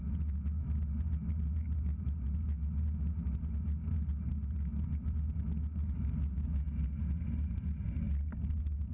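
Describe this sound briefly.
Steady low rumble of wind and road noise on a handlebar-mounted GoPro Hero3+ while riding a road bike.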